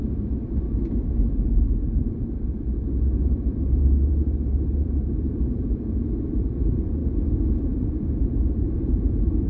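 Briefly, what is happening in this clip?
Steady engine and road noise of a moving car on a highway, heard from the car.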